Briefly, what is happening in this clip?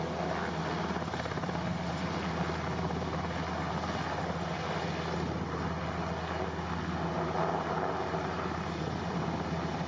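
NH90 military helicopters with twin turboshaft engines and main rotors, running steadily in flight.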